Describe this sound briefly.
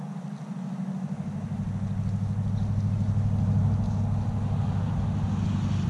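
A motor vehicle's engine running, its low hum growing steadily louder.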